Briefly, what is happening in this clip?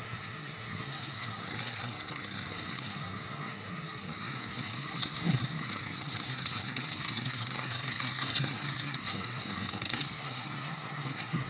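Engines of a Thai-built sugarcane harvester and its tractor running steadily as they work the cane, with a few sharp knocks.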